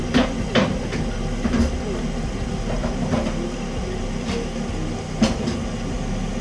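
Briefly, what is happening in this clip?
Water running into a toilet tank through a newly installed Fluidmaster fill valve, a steady hiss and hum as the tank refills after the valve and flapper replacement. A few sharp clicks or knocks come through it.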